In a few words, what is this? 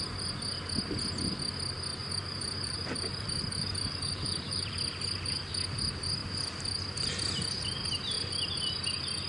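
cricket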